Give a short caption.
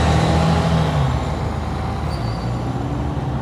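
City traffic.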